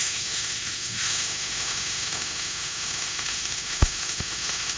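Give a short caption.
Ribeye steak sizzling in hot fat in a Lodge cast-iron skillet, a steady high hiss. A few sharp clicks and scrapes of a metal spoon and chopsticks against the pan come as the steak is basted and turned.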